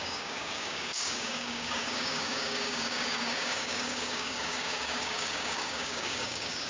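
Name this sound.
martial arts movements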